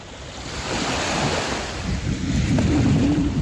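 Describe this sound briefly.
Small sea waves washing up on a sandy beach.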